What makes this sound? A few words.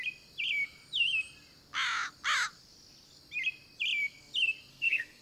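crow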